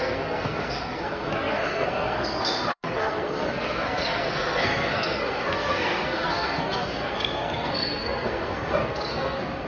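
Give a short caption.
A basketball being dribbled on a hardwood gym floor, repeated short bounces, over the steady chatter of spectators echoing in a large gym.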